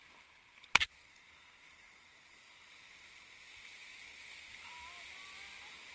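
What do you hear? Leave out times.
Sea water rushing and splashing around a tandem kayak being paddled through breaking surf.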